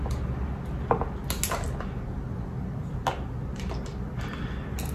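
Cooked lobster shell and legs being broken apart by hand: scattered short cracks and clicks at an uneven pace.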